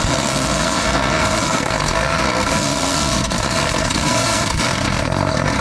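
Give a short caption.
Wire-feed welding arc crackling steadily on steel, laying one continuous bead.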